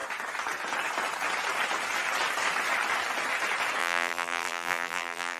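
Crowd applause: many hands clapping in a dense, steady patter that dies away near the end.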